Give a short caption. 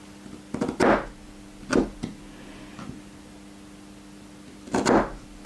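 A woodworking gouge pressed by hand down through the edge of thick leather onto a plastic cutting board, trimming the edge where three glued layers meet. It makes a few short, sharp cutting sounds.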